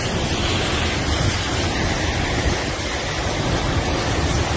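Strong storm wind of a downburst dust storm blowing hard, a loud steady rush with heavy wind buffeting on the microphone.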